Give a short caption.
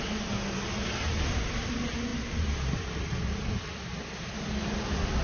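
Steady roar of hurricane wind and rain around a car, with the low hum of the vehicle's engine and road noise beneath.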